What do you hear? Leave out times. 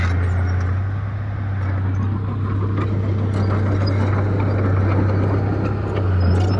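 Heavy diesel engine of earthmoving machinery running steadily under load, a deep, constant hum that eases off briefly a few times. Scattered sharp clicks sound over it.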